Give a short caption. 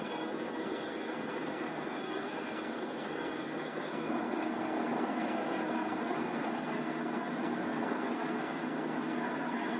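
Truck-mounted borewell drilling rig running steadily while drilling, a loud machine drone with steady humming tones.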